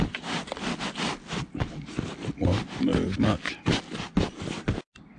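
A hand patting and rubbing a fabric boot bag strapped onto a car's boot lid: irregular rustles, scrapes and soft knocks that stop about five seconds in.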